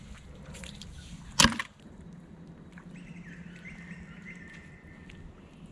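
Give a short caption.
Two hard knocks.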